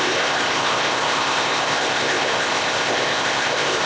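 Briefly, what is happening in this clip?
Metal lathe running steadily, its spinning bar being drilled through by a 3/8-inch twist drill held in a tool-post drill chuck and fed in from the carriage.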